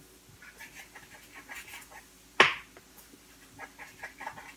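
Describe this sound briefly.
A knife sawing and scraping on a cutting board in faint, scratchy strokes, with a few sharp knocks and clicks scattered among them.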